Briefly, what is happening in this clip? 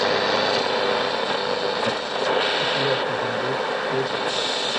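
Sony CFM-155S radio cassette recorder's speaker playing loud radio hiss and static with a steady whistle, as its dial is tuned on the medium-wave band.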